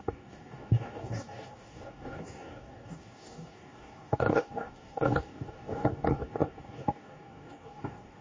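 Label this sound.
climbing scuffs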